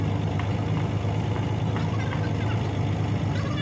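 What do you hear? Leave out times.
Heavy truck diesel engine running.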